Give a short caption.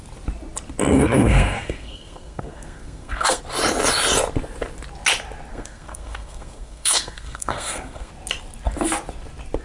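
Close-miked eating sounds of rice and pork leg curry eaten by hand: chewing and sharp wet mouth clicks.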